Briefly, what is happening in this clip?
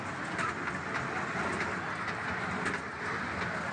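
Mechanical bull ride machinery running, a steady rushing noise with a few faint clicks.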